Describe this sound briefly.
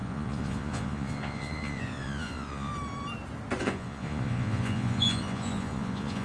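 Bus engine running with a steady low hum.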